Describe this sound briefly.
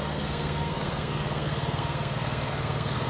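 A steady low mechanical hum.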